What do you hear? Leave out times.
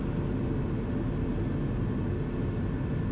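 Steady cabin noise of an Airbus A220 in flight, heard from a window seat over the wing: its Pratt & Whitney PW1500G geared turbofan engines running with a steady hum over a constant rush of airflow.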